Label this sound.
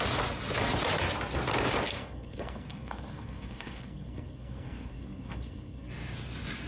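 paper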